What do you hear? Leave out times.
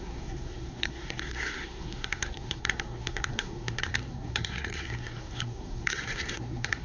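Compact plastic detangling hairbrush handled close up: irregular scratchy strokes of its bristles and nails, mixed with light clicks and taps on its plastic back.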